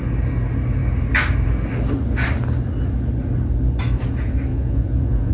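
Hands handling an Air Jordan 11 Retro sneaker: a few soft rustles and rubs of the nylon mesh and patent leather about one and two seconds in, a sharp click a little later, and another rustle near the end, over a steady low hum.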